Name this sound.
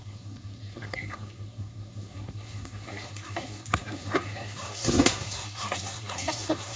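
pot stirring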